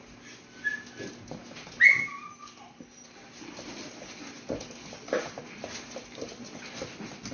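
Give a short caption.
Boston terrier and miniature poodle puppies play-fighting: scuffling and scrabbling on a wooden floor, with a handful of short, high-pitched squeaky yips and whimpers scattered through.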